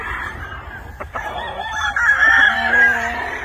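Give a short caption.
Several gamecocks crowing and clucking.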